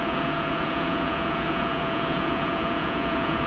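Steady hum and whir of running workshop machinery, with a steady whine held throughout.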